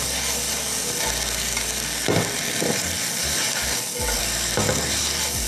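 Leafy greens sizzling in a hot carbon steel wok as they are tossed and stirred to mix in the seasoning: a steady frying hiss broken by a few sharp knocks, the loudest about two seconds in.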